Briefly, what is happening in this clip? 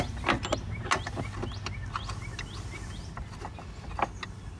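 Scattered metallic clicks and knocks from a steel grab handle, bolt and long socket extension being worked into a Jeep Wrangler JK's windshield-pillar mount, starting the lower bolt.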